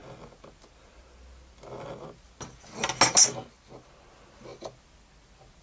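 A small plywood piece and tools handled on a workbench: light rustling, then a short loud scraping clatter about two and a half seconds in, followed by a few light knocks and clicks.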